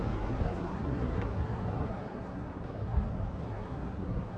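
Steady wind rushing over the microphone, with the wash of surf behind it.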